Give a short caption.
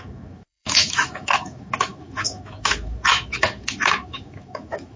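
Shears cutting through a clear hard-plastic graded-card holder.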